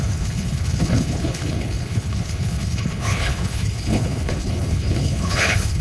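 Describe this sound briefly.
Pancakes sizzling in a frying pan on a wood-burning camp stove.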